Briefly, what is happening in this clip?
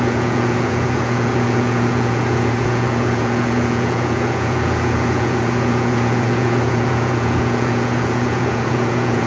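Electric fan running with a steady, unchanging hum and whir.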